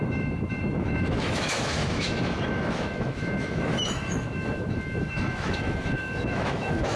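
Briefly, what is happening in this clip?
Ballast hopper cars of a freight train rolling past: a steady rumble of steel wheels on the rails.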